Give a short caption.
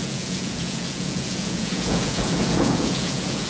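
Steady rain falling through a thunderstorm, with thunder rumbling several times.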